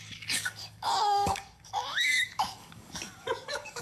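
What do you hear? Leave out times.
Baby laughing in bursts of belly laughs and giggles, with quiet gaps between.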